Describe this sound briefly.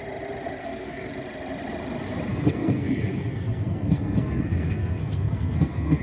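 A Midland Metro CAF Urbos 3 tram passing along the line.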